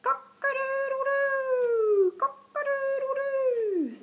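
A woman's voice imitating a rooster crowing, "cock-a-doodle-doo" twice, each crow ending in a long held note that falls in pitch.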